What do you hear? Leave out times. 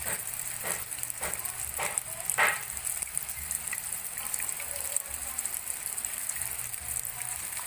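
Egg-battered eggplant omelettes (tortang talong) frying in oil in a nonstick pan.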